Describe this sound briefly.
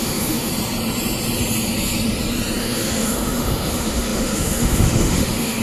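Large 'horeg' outdoor sound system with subwoofers playing a loud, steady hiss-like test noise across the full range.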